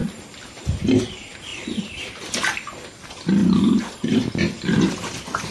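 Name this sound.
pig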